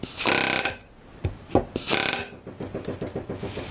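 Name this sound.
rivet gun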